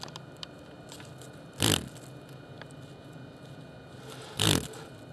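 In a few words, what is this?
beetle wings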